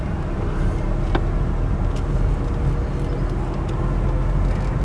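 Car engine and tyre noise heard from inside the cabin while driving slowly, a steady low rumble.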